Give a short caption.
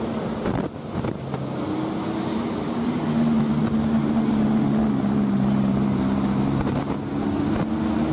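Motor vehicle engine running.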